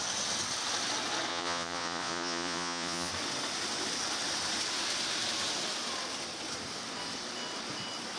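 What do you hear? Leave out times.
Toy electric trains running on metal track.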